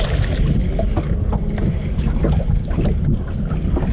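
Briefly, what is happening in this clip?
Wind rumbling on the microphone over open water, with scattered light knocks and splashes.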